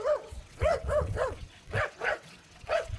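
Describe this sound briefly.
A dog barking while running.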